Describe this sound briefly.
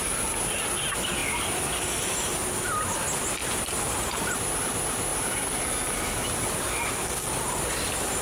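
Rainforest ambience.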